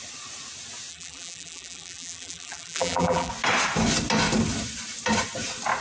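Wooden spatula stirring and scraping onions and whole spices frying in a pan, in quick irregular strokes that start about halfway through. Before the strokes there is only a quiet, steady sizzle.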